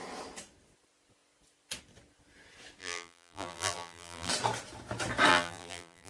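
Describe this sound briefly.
Small plastic Play-Doh tubs clacking and knocking as they are picked up, stacked and set down on a wooden tabletop.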